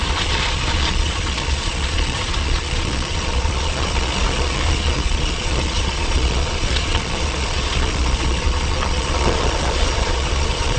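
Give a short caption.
Steady low wind rumble on a bike-mounted action camera's microphone, mixed with gravel-bike tyres rolling over a dirt trail and occasional small clicks and rattles.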